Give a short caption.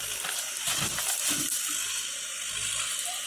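Backhoe loader's diesel engine running steadily as its rear digging arm pushes and pulls at a dead tree, with irregular knocks and cracks of wood breaking throughout.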